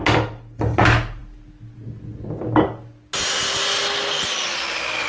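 Several sharp wooden knocks, then a steady scraping noise for about two seconds that cuts off suddenly.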